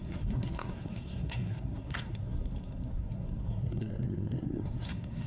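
Light clicks and taps of small parts and a small cardboard box being handled and set down on a tabletop, a handful of separate knocks over a steady low hum.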